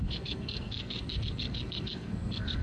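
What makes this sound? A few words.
animal call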